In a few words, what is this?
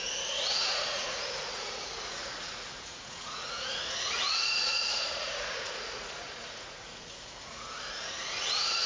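RC truck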